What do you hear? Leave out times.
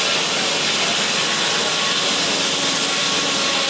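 Steam-powered circular sawmill running: the large circular headsaw spins and cuts through a log on the carriage, over a steady din of belts and machinery.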